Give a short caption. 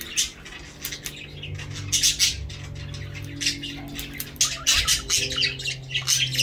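Pet budgerigars chattering and warbling: rapid strings of high chirps in repeated bursts.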